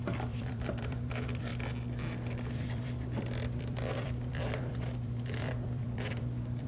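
Rubber air-intake boot being worked onto a throttle body by hands in nitrile gloves: faint scraping and rustling with a few small clicks, over a steady low hum.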